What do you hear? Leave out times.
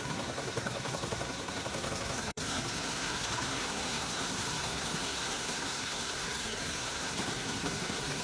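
Pezzolato PTH 500 tractor-driven wood chipper chewing through eucalyptus branches and small trunks, with the Fiat 140-90 tractor's diesel engine working steadily under load.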